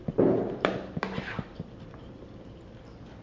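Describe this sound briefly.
Metal spoon clicking and scraping against a plate while scooping rice.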